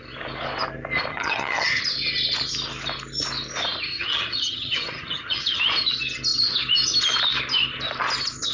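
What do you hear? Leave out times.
Several woodland songbirds singing at once, a dense, overlapping chorus of high chirps, trills and short phrases with no pause.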